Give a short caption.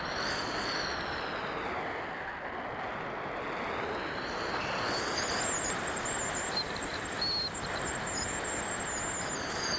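Onboard sound of a HobbyKing Bixler 1.1 foam RC plane in flight.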